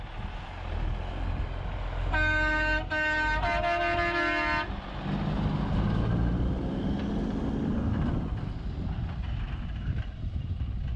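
A truck horn tooting in a few blasts, the last the longest, over the steady low rumble of a running diesel engine; afterwards the engine note rises for a few seconds.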